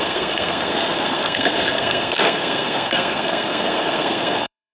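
A few light clicks and taps from a hard shell box being handled in a gloved hand, over a steady hiss; the sharpest click comes about three seconds in, and the sound cuts off abruptly near the end.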